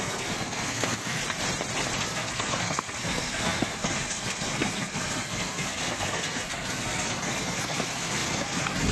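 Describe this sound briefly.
Heavy rain with hail pelting a paved road, a dense steady hiss.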